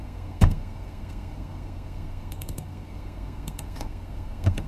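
Computer keyboard being typed on in short runs of key clicks, the loudest a single keystroke about half a second in.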